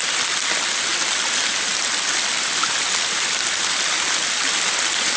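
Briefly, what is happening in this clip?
Steady hiss of rain falling in woodland, with scattered faint ticks of drops.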